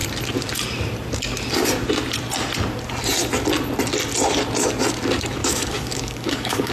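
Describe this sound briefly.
Close-miked eating sounds: plastic-gloved hands peeling the shell off a large marinated raw prawn.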